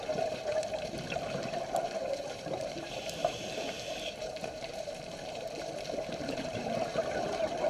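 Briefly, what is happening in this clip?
Muffled underwater water noise picked up by a camera in its underwater housing, swelling and easing.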